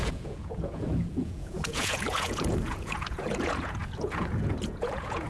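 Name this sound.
splash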